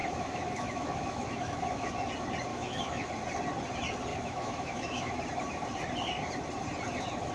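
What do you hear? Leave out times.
A large flock of broiler chickens in a closed shed: many short, overlapping peeps and clucks over a steady machine hum.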